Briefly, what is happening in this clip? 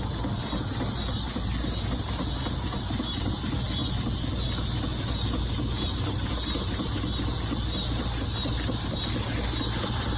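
Weeden No. 20 toy steam engine running under its own steam, its small vertical slide-valve engine and flywheel making a fast, even patter of exhaust puffs with a steady hiss. The engine was freshly repaired, with O-rings on the gland nuts and the valve face and cylinder trued, so the test run is holding pressure.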